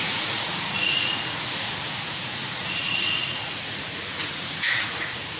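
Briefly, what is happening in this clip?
A cloth duster rubbing over a chalkboard, faint scraping over steady room hiss.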